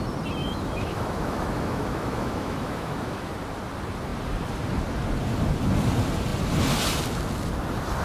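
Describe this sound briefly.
Heavy storm surf crashing and wind rushing over the microphone.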